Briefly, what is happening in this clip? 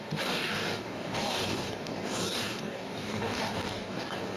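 A hand sweeping loose model-railway ballast stones across a wooden baseboard.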